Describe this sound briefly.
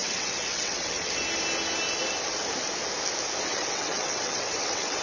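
Heavy rain pouring down steadily, an even wash of noise with no letup.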